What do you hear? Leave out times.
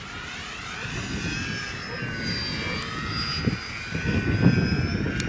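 Radio-controlled model airplane's motor and propeller.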